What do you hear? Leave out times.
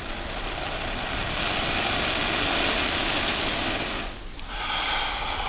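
A man blowing long, steady breaths into a smouldering tinder bundle to coax a char cloth ember into flame.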